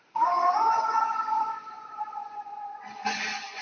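Fire engine siren starting as the engine pulls away on a run: several held tones that come in abruptly about a third of a second in and slowly fade. A louder burst of noise follows about three seconds in.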